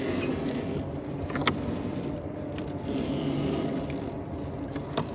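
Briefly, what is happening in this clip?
A small boat's engine running steadily.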